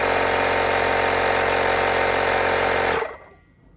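Small 3-gallon portable electric air compressor running loud and steady as it fills its tank, then switched off about three seconds in.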